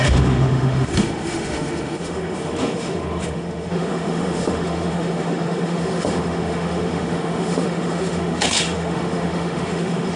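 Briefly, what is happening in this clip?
Steady electrical hum of a commercial kitchen.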